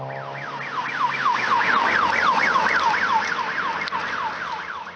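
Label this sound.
siren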